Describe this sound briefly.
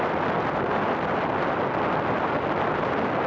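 Strong wind buffeting the microphone, over a steady rush of breaking sea surf.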